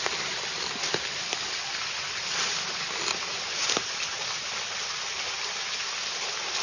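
Steady hiss of running water, with a few faint, sharp clicks over it.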